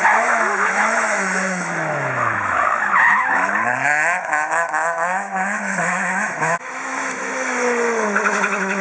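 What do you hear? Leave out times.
Rally car engines revving hard as the cars pass one after another.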